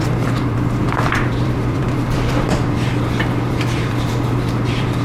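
Paper pages of a bound bill being leafed through by hand: scattered light clicks and ticks of page edges and handling, the sharpest about two and a half seconds in, over a steady low room hum.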